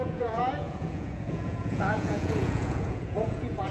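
People's voices in short snatches of talk over a steady low background rumble.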